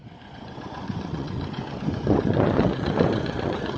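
A motor vehicle's engine rumbling, growing louder over the first two seconds and then holding steady.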